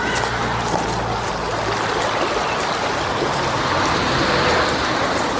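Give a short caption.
Steady rushing hiss of flowing river water.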